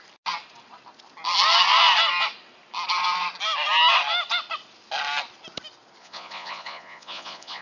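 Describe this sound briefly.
Domestic geese honking in a long run of calls.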